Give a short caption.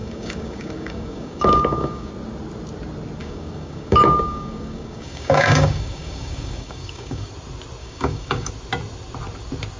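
Home cooking sounds: raw pork being put into a pot.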